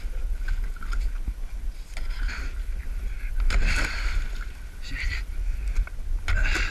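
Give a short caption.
Kayak hull pushing through a thin sheet of new sea ice.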